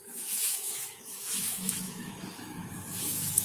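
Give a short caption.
A hand mashing and kneading crumbly chhena (fresh curd cheese) against a steel plate, softening it for rasgulla.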